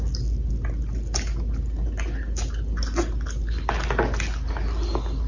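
Two people eating noodles: faint chewing and mouth sounds with a few small clicks scattered through.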